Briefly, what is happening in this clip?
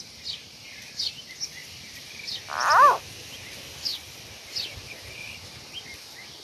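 A frog held in a snake's jaws giving distress cries.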